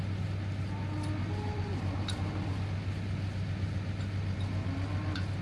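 An engine idling steadily, with a few sharp metal clinks from a steel corral gate being set back on its post, the clearest near the end.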